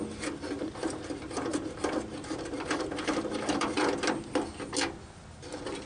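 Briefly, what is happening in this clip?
Ratchet wrench with a T20 Torx bit clicking in several short runs as the screw inside a door handle is backed out.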